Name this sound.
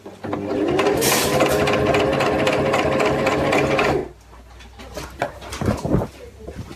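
sewing machine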